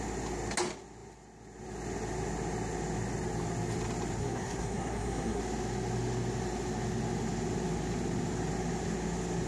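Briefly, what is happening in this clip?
Kubota U35 mini excavator's diesel engine running steadily under load as it works its hydraulics and tracks up a steel loading ramp.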